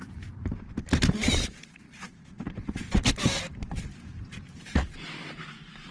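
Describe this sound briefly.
Scattered knocks, clicks and scrapes of hands and tools working against a car's plastic under tray, with no power tool running.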